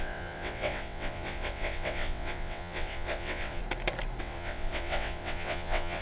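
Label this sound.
stylus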